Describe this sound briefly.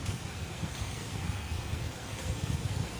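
Wind rumbling on a handheld microphone, swelling and fading in uneven gusts.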